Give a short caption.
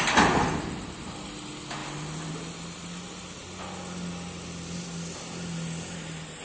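Ship-to-shore gantry crane working a container ship, its spreader being lowered toward the container stack.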